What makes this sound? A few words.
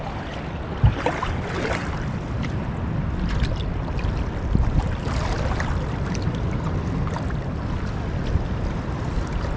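kayak paddling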